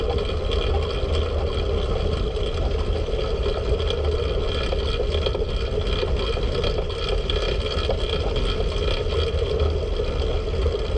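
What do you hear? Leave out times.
Steady wind rumble on a handlebar-mounted camera's microphone as a track bike rides laps of a banked velodrome, with an even hum of tyres and drivetrain running throughout.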